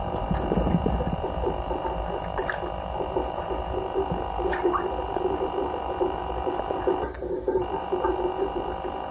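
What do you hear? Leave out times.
Bath tap running into the tub with a steady pitched rush.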